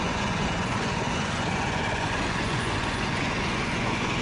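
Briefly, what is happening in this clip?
Small engine of a tracked snow vehicle running steadily under way, heard from the sled it tows, with rumbling and scraping over the snow.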